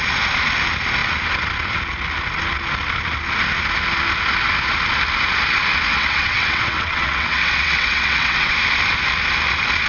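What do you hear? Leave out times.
Loud, steady wind rush on a helmet-mounted camera's microphone, with the jump plane's engine, from the open aircraft door.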